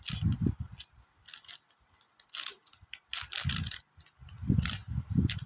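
Rubik's cube being turned in quick moves: scattered sharp plastic clicks, mixed with low thumps and rustling of a hand brushing close to the microphone.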